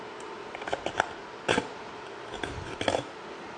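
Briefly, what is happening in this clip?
A hand deburring tool scraping the cut edge of a sheet-metal panel in short, sharp strokes.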